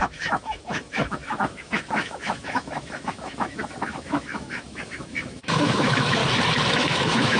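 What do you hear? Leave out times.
A flock of domestic Indian Runner ducks quacking.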